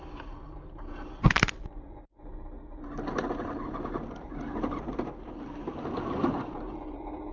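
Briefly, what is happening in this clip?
Radio-controlled Mercedes-Benz Arocs dump truck's small electric motor and gearbox whirring as it crawls over rough concrete.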